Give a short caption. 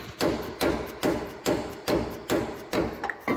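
A mallet repeatedly striking an alignment tool to drive a Bronc Buster control-arm bushing into a Ford Bronco's lower control arm.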